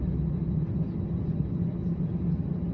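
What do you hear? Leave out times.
Steady low hum inside the cabin of an Airbus A320 standing at the gate.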